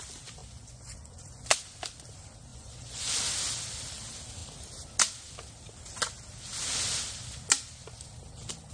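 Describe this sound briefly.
Small machete chopping bamboo stalks: about a dozen sharp knocks, spaced out, with two longer rustles of bamboo leaves and stalks between them.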